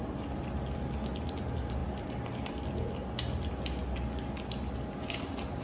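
A kitten licking paste from a squeeze tube of lickable cat treat: irregular small wet clicks and smacks of its tongue and mouth, over a low steady hum, with one sharper click near the end.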